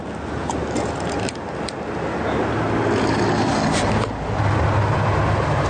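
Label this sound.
gas station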